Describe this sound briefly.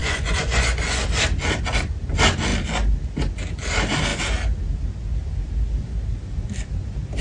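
Soft pastel stick scratching and rubbing on textured pastel paper in many short, irregular strokes, faint.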